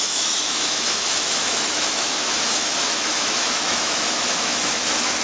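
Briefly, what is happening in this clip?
1998 Intorex RM-115 automatic copy lathe cutting spinning wooden blanks.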